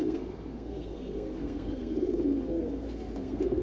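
Domestic pigeons cooing, low warbling coos overlapping one another without a break.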